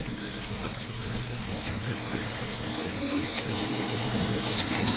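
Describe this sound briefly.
Insects droning outdoors with one steady, unbroken high-pitched whine, over a low rumble.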